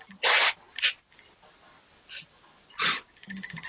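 Short, breathy rushes of air from a person, likely sniffs or quick breaths close to the microphone: one about half a second in, a weaker one just after a second, and another about three seconds in. A few faint ticks follow near the end.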